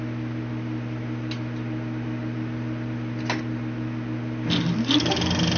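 A steady machine hum, low-pitched with a few overtones. About four and a half seconds in, a short rising whine sounds and a busier, louder running noise with a high steady tone joins it.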